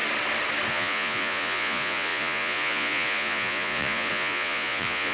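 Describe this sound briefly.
A fan running with a steady whir and a faint low hum.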